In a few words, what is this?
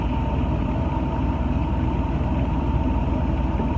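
hum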